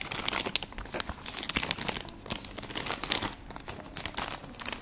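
Clear plastic packaging bag crinkling and crackling irregularly as it is handled to be opened.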